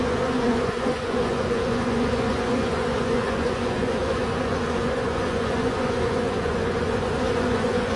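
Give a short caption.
A honeybee colony buzzing at its hive entrance: a steady hum of many bees fanning and flying in and out, broken by a few brief taps.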